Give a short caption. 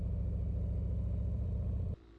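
Harley-Davidson Street Glide CVO's V-twin engine running steadily and loud, with an even pulsing beat.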